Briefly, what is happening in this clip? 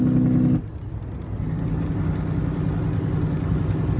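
International 9400 truck's diesel engine pulling on the road, heard from inside the cab.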